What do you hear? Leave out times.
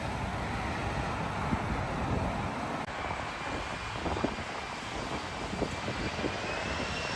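Twin-engine jet airliner on final approach to land, passing low overhead with landing gear and flaps down.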